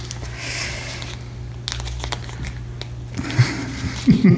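Small plastic toy vending-machine capsule being twisted and pried open by hand: faint plastic clicks and rustling, with a few sharper sounds about four seconds in.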